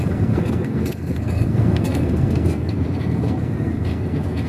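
Light metallic clicks of a portable camping gas stove's folding pot-support arms being opened out and the stove set down. A steady low rumble runs underneath.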